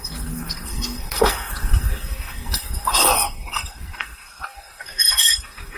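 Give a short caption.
Close-up chewing and wet mouth sounds of someone eating rice and chicken curry by hand, with many short smacks and clicks scattered throughout.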